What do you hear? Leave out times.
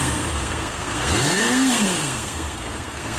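Kawasaki Balius-II's 250cc inline-four engine idling through its stock exhaust.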